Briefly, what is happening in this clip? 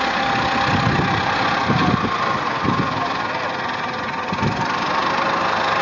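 Farm tractor engine running while it tows a loaded flatbed trailer.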